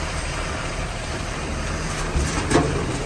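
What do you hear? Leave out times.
M1079 LMTV military truck's diesel engine running as the truck drives, a steady low engine note.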